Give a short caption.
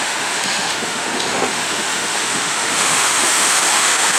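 Steady rush of wind and choppy water, with wind buffeting the microphone.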